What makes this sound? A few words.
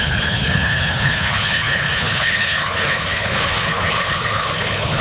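jet engine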